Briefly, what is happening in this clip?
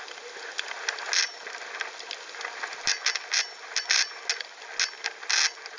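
Underwater sound picked up by a submerged camera.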